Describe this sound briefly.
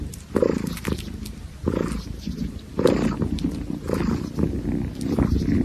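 Abyssinian cat purring faintly.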